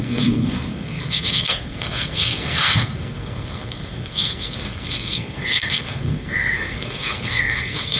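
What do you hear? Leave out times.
Pencil scratching on drawing paper in quick, irregular sketching and shading strokes, with a few sharper ticks.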